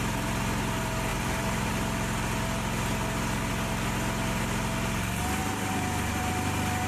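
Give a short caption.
Walker riding mower's gas engine running steadily after its carburetor was cleaned of water and trash, its speed shifting a few times.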